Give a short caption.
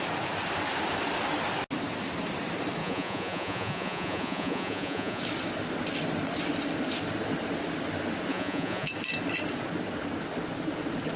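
A stream running over rocks, a steady rush of water.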